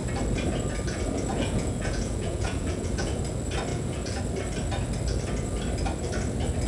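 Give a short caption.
Pendulum wall clock ticking steadily.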